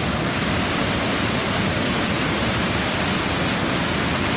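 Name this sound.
waterfall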